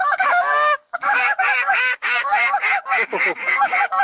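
Hand-blown goose calls in a fast, loud run of short honks and clucks, several a second, with two brief breaks: about a second in and just after two seconds. The calling is aimed at waterfowl circling low over the decoys.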